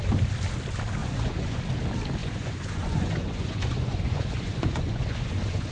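Wind buffeting the microphone over the steady wash of water along an outrigger racing canoe's hull, with faint splashes of paddle strokes.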